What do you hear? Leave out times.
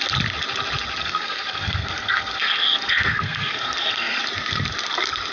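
Underwater sound of a pod of wild dolphins: a dense crackle of clicks with a few short whistles, over gurgling water and low whooshes of water movement.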